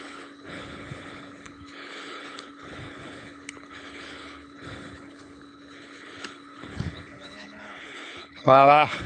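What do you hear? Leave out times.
Electric unicycle riding over a rocky dirt trail: the hub motor's steady hum runs underneath, with scattered knocks as the tyre hits rocks and roots.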